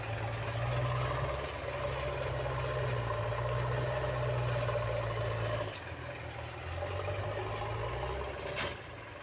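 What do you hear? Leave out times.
Diesel farm tractor engine running under load as it pulls a plough through soil, its pitch shifting up and down.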